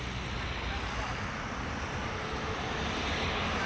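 Road traffic passing on a busy city bridge, a steady rumble and hiss of tyres and engines that swells near the end as a vehicle passes close by.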